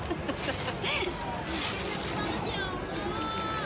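Indistinct background voices and hubbub of a busy shopping-mall food court, with a brief click about a second in.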